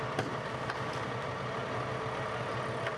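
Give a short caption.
A large engine idling steadily, a constant drone with no change in speed.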